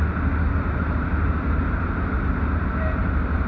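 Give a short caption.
Running noise of a passenger train heard from inside the carriage: a steady low rumble of the wheels on the rails.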